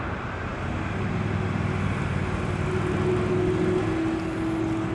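Jet engine noise from airliners on the runway: a Boeing 747-400 rolling out after landing, with a twin-engine airliner passing in front. A steady rushing noise with a humming tone that drops slightly about four seconds in, loudest around three to four seconds in.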